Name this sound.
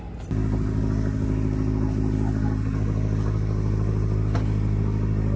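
ship engine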